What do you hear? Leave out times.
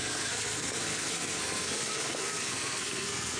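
BMW GS adventure motorcycle engine running at low speed with a steady low rumble.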